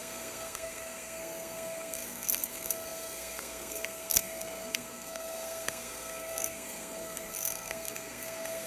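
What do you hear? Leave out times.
Upright vacuum cleaner running steadily over carpet, a constant motor whine.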